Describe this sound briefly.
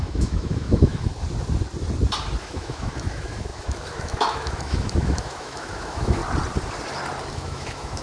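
Gusty wind buffeting the microphone.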